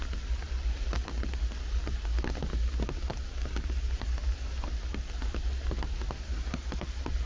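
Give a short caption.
Rain dripping through a forest canopy, scattered drops pattering on leaves and ground over a low rumble.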